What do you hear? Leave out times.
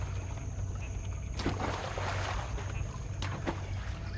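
Water splashing and lapping as macaques swim across a river.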